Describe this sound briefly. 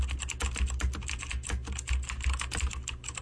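Typing on a computer keyboard.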